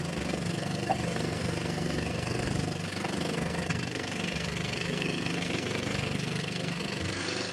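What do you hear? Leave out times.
Engine of a motorized outrigger boat (bangka) running steadily at cruising speed.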